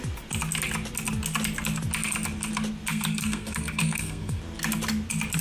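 Computer keyboard typing in irregular runs of keystrokes while sign-in details are entered, over a steady low hum.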